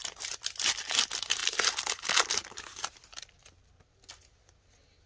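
Trading card pack wrapper crinkling and tearing as it is opened, with the cards handled. The crackling dies down about two and a half seconds in, leaving a few faint clicks.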